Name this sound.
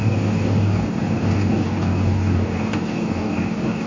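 whisk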